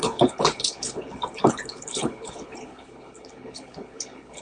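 Raw turkey wings squelching and slapping as a gloved hand tosses them in a glass bowl, working in the seasoning and butter coating: faint, irregular wet smacks, thinning out after about two and a half seconds.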